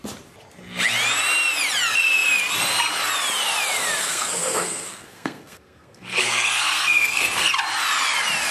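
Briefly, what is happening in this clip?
DeWalt right-angle drill with a spade bit boring holes through wooden studs for wiring: about five runs with short pauses between, the motor's whine rising and falling as the bit bites and breaks through.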